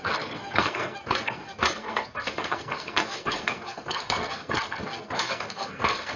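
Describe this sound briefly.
A 4-ton hydraulic floor jack being pumped by its long handle, a steady run of sharp metal clicks and clinks with each stroke, as it lifts the front of a zero-turn mower.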